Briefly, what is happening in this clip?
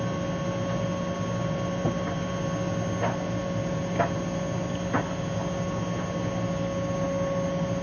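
A small washing machine running with a steady, even hum, with a few faint clicks scattered through it.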